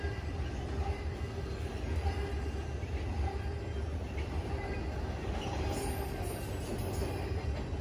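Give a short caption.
Intermodal freight train's flatcars loaded with semi-trailers rolling past: a steady, loud rumble of steel wheels on rail with a thin, steady wheel squeal over it and a few sharp clicks.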